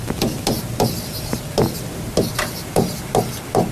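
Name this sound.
pen on smartboard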